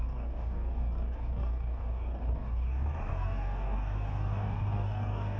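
Fishing boat's engine running steadily under way, a deep drone with the rush of wind and water over it. The low hum shifts higher about three seconds in.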